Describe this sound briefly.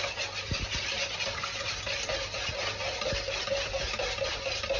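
Electric hand mixer with a whisk attachment beating milk, egg and butter in a stainless steel bowl.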